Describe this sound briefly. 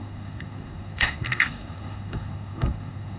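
Small clicks and taps from a 1:32 diecast DeLorean model car being handled and turned in the fingers.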